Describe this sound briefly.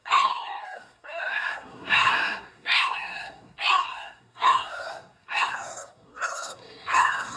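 A three-week-old American Bully puppy crying.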